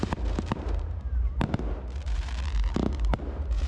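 Aerial fireworks going off: an irregular run of sharp bangs and crackling pops, about a dozen in four seconds, over a steady low rumble.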